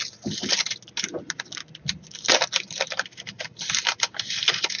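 Rapid small clicks and crinkles of a card-and-plastic fishing-tackle package and its small metal snap swivels being handled, with one sharper click about two and a half seconds in.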